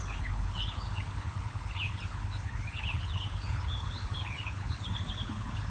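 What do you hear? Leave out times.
Small birds chirping, many short high calls scattered throughout, over a steady low outdoor rumble.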